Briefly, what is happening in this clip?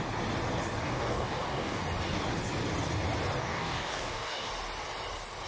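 Freight train of hopper wagons approaching and passing at speed, its wheels rumbling on the rails.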